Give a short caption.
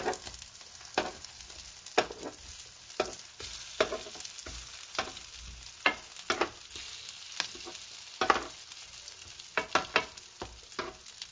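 Egg-battered patties sizzling in oil on a flat griddle, with a metal turner clicking and scraping against the pan again and again as they are flipped.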